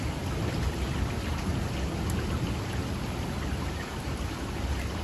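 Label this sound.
thunderstorm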